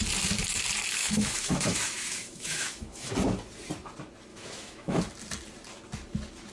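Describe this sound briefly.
Trading cards and their packaging being handled on a table.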